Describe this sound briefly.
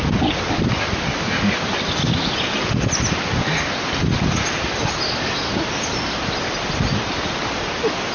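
Outdoor ambience on grass.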